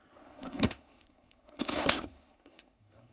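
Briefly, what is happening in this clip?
A parcel's packaging being opened by hand: paper and tape tearing and crinkling in short bursts.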